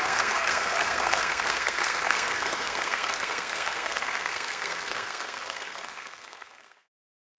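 Audience applauding, a dense patter of many hands clapping. It fades away and cuts off abruptly about six and a half seconds in.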